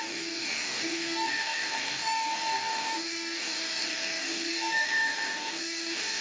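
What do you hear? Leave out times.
CNC router carving wood: a steady hissing machine whine.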